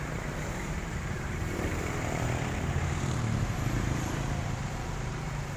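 Road traffic passing along a street, a steady low rumble of vehicle engines and tyres.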